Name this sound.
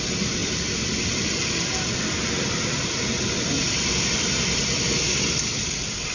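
outdoor ambience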